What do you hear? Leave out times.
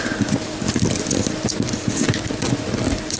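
Scattered small clicks and crackles of fingers picking at and peeling the plastic wrap and tear strip of an L.O.L. Surprise! Under Wraps toy capsule.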